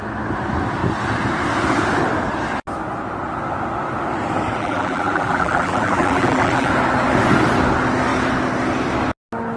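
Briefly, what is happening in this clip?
Lorry air horns blowing over steady motorway traffic.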